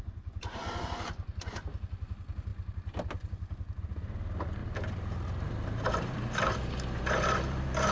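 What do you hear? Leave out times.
Can-Am Defender HD7 side-by-side's single-cylinder engine running as it drives and pushes snow with a front-mounted steel plow.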